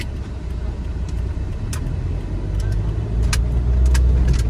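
A car driving: steady low engine and road rumble that grows louder about three seconds in, with a few faint clicks.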